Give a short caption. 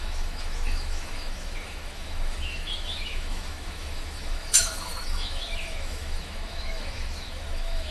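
Small birds chirping on and off over a steady low rumble.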